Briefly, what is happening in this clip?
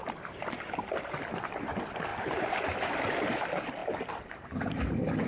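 Dogs splashing through shallow water as they swim and wade out of a pond.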